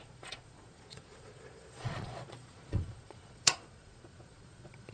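Socket wrench on an extension working the camshaft bearing-cap nuts of a cylinder head, loosening them a little at a time. A few light metallic clicks, two dull knocks about two and three seconds in, then one sharp metal click.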